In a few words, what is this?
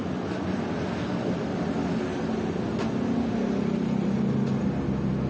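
traffic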